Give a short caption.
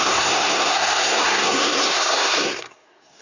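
Handheld power drill working into a log joint of a post-and-beam frame, likely driving the large screw that fastens the joint.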